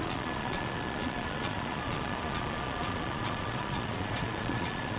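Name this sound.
ticking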